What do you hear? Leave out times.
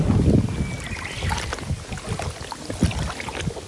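Water sloshing and lapping close to the microphone as a float tube moves along the bank, with irregular low rumbles.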